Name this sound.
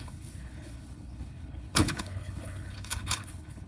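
ratchet wrench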